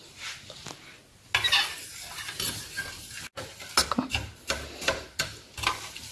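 Spoon stirring in a stainless steel pot of water, scraping and clinking irregularly against the pot as sodium acetate is dissolved in it.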